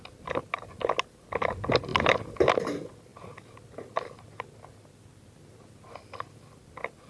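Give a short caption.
Irregular crunching and clicking of footsteps on dry leaves and ground litter.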